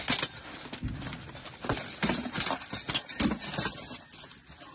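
Armoured sword-and-shield sparring: a quick run of about seven sharp clacks as weapon blows land on wooden shields and steel plate armour, the loudest about two seconds in, dying away in the last second.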